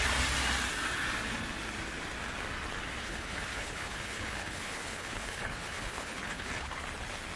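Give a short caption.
Steady heavy rain from a typhoon downpour.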